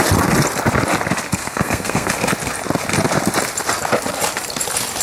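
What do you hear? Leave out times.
Several large dogs running through snow, their paws thudding and crunching in quick, irregular beats.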